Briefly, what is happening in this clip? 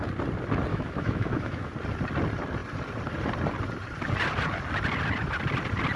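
Wind buffeting the microphone over the steady rumble of a vehicle moving along a road, heard from on board.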